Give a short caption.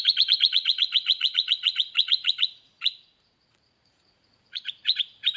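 Stripe-throated bulbul singing in three bursts of rapid repeated notes.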